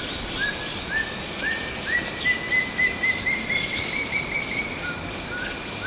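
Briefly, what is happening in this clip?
Forest insects making a steady high drone and rapid chirping.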